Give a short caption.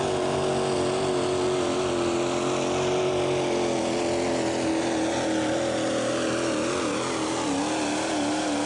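Pro stock diesel pulling truck's turbocharged diesel engine running flat out under full load as it drags the sled.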